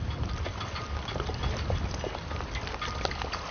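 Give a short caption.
Wind gusting on the microphone in an uneven low rumble, over choppy lake water lapping, with scattered small clicks.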